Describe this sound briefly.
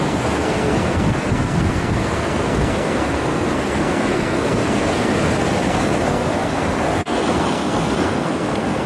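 Rough, choppy sea in a harbour entrance channel: a loud, steady rush of breaking and churning waves.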